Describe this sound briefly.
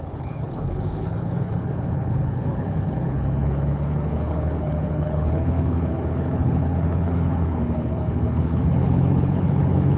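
Detroit Diesel Series 60 engine of an MCI D4000 coach heard from the rear seats, pulling under load and getting louder, its pitch rising and dipping.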